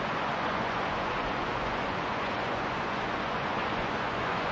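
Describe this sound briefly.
Rain falling steadily with wind, an even hiss that swells slightly now and then.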